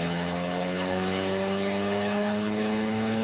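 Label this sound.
car engine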